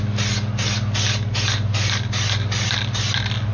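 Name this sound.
spray can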